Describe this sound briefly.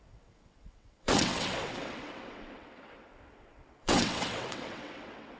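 Five single pistol shots.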